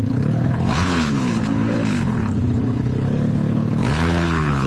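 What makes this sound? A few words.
motorcycle engine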